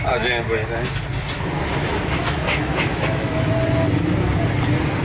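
Steady low rumble of background noise, with a voice speaking briefly about half a second in.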